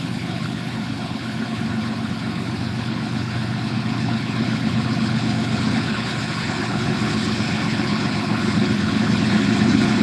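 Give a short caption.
Diesel engine of an approaching CSX GE Dash 9 freight locomotive, a steady low hum that grows steadily louder as the train draws near.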